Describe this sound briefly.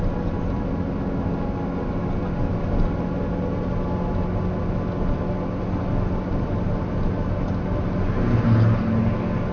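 Mercedes-Benz O305 city bus's diesel engine running steadily, with a couple of brief clicks or rattles.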